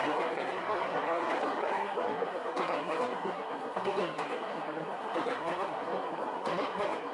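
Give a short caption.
Chichibu Railway 7800 series electric train, a two-car set rebuilt from ex-Tokyu 8090 series cars, running along the line.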